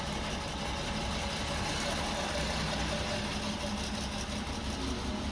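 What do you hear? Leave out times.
Diesel engine of an articulated Ikarus bus running as the bus moves out of a garage.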